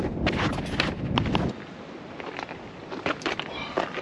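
Wind on the microphone and footsteps over seaweed-covered rocks, cut off suddenly about two seconds in and followed by a quieter stretch with scattered clicks and knocks.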